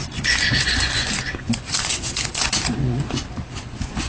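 Small cosmetics packaging being handled and opened by hand: a run of light clicks and crinkles, with a short scraping rub in the first second and a half.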